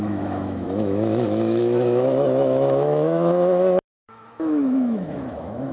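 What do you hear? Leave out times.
Off-road racing buggy engine running hard on a dirt stage.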